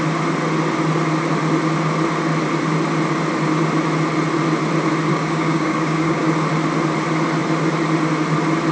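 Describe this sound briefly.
Steady mechanical hum, unchanging throughout, with a low drone and fainter higher tones over a light hiss.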